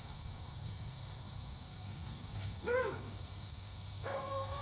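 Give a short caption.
Two animal calls over steady outdoor hiss and low rumble.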